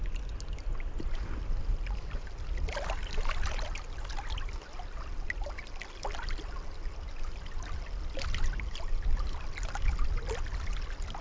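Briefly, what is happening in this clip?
Small waves lapping against a rocky lakeshore.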